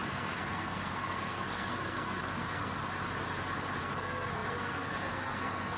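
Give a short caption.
Ford 4610 tractor's three-cylinder diesel engine running.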